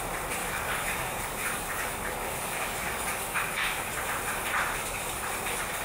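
A few faint clicks from a small circuit board and an electrolytic capacitor being handled, over a steady low hum.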